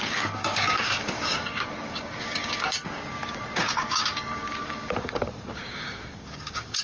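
Steel bolts and nuts clinking and powder-coated steel basket panels knocking as they are handled and bolted together by hand: about half a dozen sharp metallic clicks over a low rustle of handling.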